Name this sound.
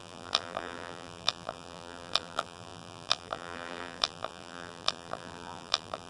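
button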